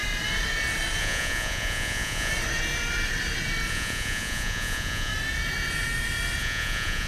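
WLtoys V911 micro RC helicopter hovering: a steady high-pitched whine from its small electric motors and spinning rotor, the pitch wavering slightly up and down.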